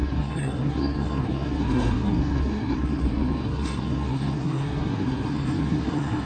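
Cessna 152's four-cylinder Lycoming O-235 engine idling steadily, heard from inside the cockpit.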